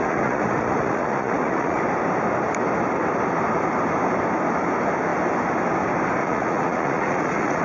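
Steady, even rushing noise of outdoor street ambience, with one brief click about two and a half seconds in.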